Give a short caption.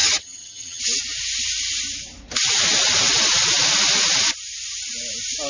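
Handheld plasma cutter cutting through a metal plate.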